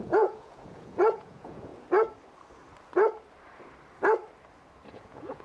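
A dog barking five times, about once a second.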